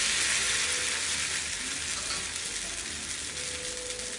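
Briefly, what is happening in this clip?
Freshly spread dosa batter sizzling on a hot cast iron tawa: a steady hiss that slowly fades as the batter sets.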